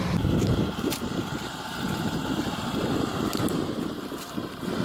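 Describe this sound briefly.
Engine of a tracked rice combine harvester running steadily.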